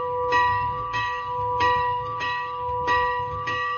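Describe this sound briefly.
Small bronze church bell (35 kg, 39.5 cm across, strike note B, cast in 1957) swinging and ringing.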